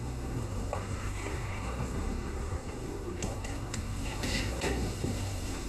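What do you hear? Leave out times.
Onions frying in oil in a large aluminium pot, sizzling steadily, while a steel ladle stirs them.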